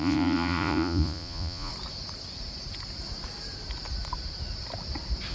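A cow moos once, a single call of about a second that rises and falls in pitch. A steady high insect drone continues behind it.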